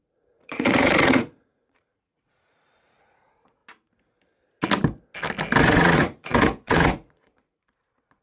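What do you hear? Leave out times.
Cordless drill run in a few short, loud bursts against the mirror's backing board, driving it onto the wall plugs, with light knocks and handling between the bursts.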